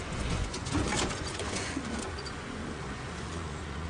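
Steady low hum of a DAF truck's diesel engine idling, with a brief clatter about a second in.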